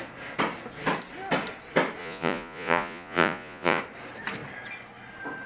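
Hammering on a construction site: about ten sharp, evenly spaced strikes, roughly two a second, stopping about four and a half seconds in.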